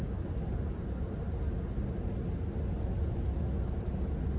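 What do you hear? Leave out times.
Steady tyre and road noise with wind inside the cabin of a Tesla Model 3 Performance cruising at freeway speed, a low rumble with no engine sound.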